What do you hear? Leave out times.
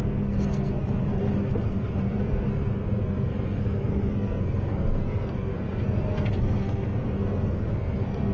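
Case IH 290 tractor's diesel engine running steadily, heard from inside the cab as a constant low drone, with a few faint knocks here and there.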